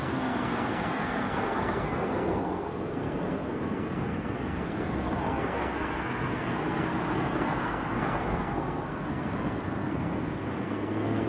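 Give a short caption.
A convoy of fire-service vans and ambulances driving past one after another, engine and tyre noise swelling and fading as each vehicle goes by, about seven passes in all.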